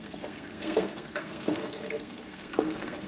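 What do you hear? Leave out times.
Pork pieces frying in their own rendered fat in a skillet, a steady sizzle.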